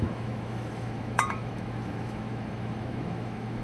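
One sharp clink of kitchenware against a glass bowl about one and a half seconds in, with a short ring, over a steady low hum.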